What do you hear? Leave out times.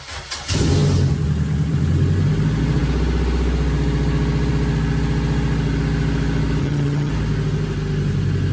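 Car engine starting and settling into a steady idle.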